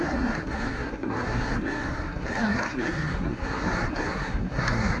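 Mountain bike rolling and rattling over a rough trail, with the rider's hard, rhythmic breathing close to the microphone.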